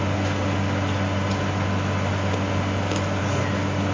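A steady low mechanical hum runs throughout, with a few faint soft clicks of chewing and of fingers tearing grilled pork belly.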